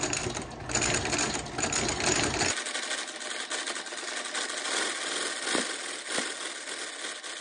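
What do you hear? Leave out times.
Outsole stitching machine running, its needle and awl cycling in a rapid, steady clatter of strokes as it lockstitches a rubber boot sole to the welt.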